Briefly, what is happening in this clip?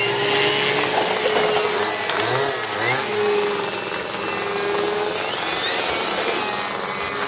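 Brushless electric outrunner motor and 14x6 propeller of a radio-controlled model aerobatic plane running, its pitch rising and falling with the throttle.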